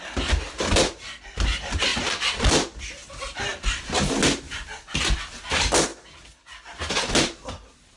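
A man's body thudding down hard on a cushioned floor over and over as he tries to burst balloons by sitting on them, a sharp impact about every second and a half. Heavy panting runs between the impacts, and both die away near the end.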